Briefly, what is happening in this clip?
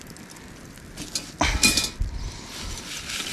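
Metal cookware and utensils clinking and scraping.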